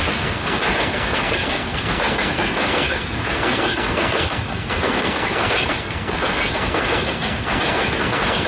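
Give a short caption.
Long freight train rolling past, its wheels clicking over the rail joints in a steady run of clacks.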